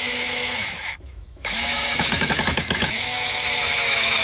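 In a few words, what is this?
electric screwdriver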